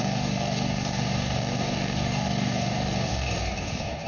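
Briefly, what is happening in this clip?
A Honda GCV530 16 hp V-twin on a ride-on mower is cranked briefly by the starter, catches and runs steadily on its test run after a carburettor service and new spark plugs.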